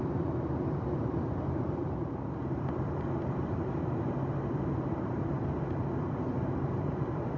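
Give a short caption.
Steady cabin noise inside a Boeing 737 MAX 8 airliner on descent: the low drone of its CFM LEAP-1B turbofan engines mixed with the rush of air past the fuselage.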